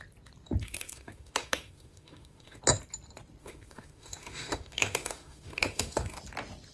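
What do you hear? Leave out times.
Kittens eating dry kibble: many small, irregular crunches and clicks of chewing.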